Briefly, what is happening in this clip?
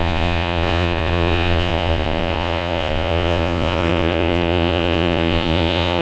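Dualtron Spider electric scooter running flat out at about 50 km/h. Its motors give a steady whine over wind rushing across the microphone and tyre noise from the concrete path.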